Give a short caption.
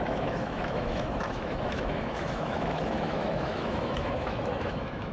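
Sliding gate being pushed closed, its rollers rumbling along an angle-iron track, with a few light knocks.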